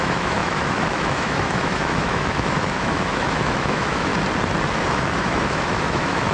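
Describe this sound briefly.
Heavy rain falling steadily, a loud, even hiss with no breaks.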